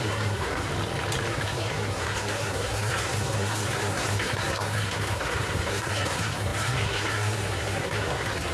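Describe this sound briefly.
Battered chicken pieces deep-frying in hot oil: a steady sizzle full of small crackles and pops, over a low steady hum.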